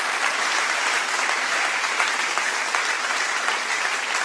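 Applause from an audience of several dozen people, many hands clapping together, easing off slightly near the end.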